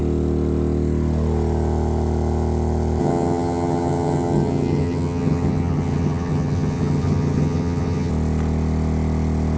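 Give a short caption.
Maxpeedingrods MXR3500 inverter generator's engine running steadily under heavy load.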